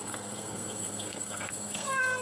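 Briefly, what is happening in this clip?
Baby chicks peeping in quick runs of short, high peeps over a steady, high-pitched insect trill.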